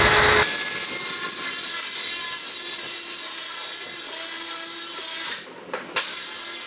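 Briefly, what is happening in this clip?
A DeWalt circular saw cutting across a plastic ebb-and-flow tray.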